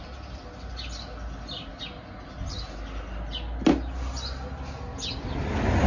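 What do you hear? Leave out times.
Small birds chirping in the background.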